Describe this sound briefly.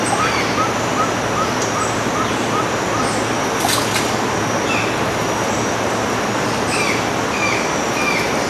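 Forest ambience of several birds calling over a steady hiss and a high steady hum. One bird gives short chirps over and over.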